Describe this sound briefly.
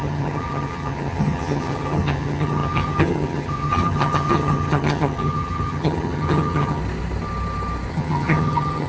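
Komatsu PC128UU-2 rubber-track excavator's diesel engine running steadily.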